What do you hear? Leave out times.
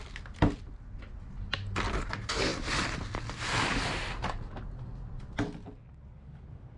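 Woven plastic feed bag crinkling and rustling as chicken feed is scooped out of it, in two long stretches.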